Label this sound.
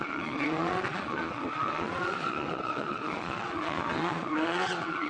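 car burnout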